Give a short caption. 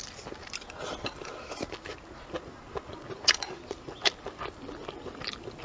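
Close-miked eating: a person chewing mouthfuls of rice with braised pork and tofu, with many irregular short wet mouth clicks.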